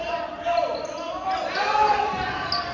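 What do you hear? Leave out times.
Basketball game in a gym: a ball bouncing on the hardwood floor with short sharp knocks, amid players' and spectators' voices and shouts, all echoing in the large hall.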